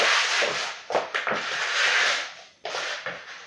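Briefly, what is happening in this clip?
Truckless skateboard deck sliding and scraping across a laminate floor under shoes, with short clacks as it is stepped on or knocked down.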